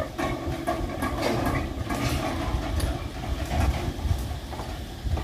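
Pigs in a pen grunting, a run of short, irregular sounds.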